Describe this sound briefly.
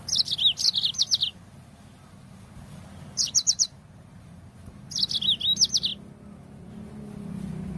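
Yellow-fronted canary (Mozambique canary) singing in short bursts of rapid, high chirping notes.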